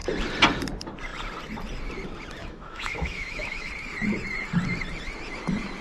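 Baitcasting reel whirring: a thin, wavering whine lasting about two seconds, starting with a click a little after two and a half seconds in. A couple of sharp clicks come near the start, and a few soft knocks follow the whine.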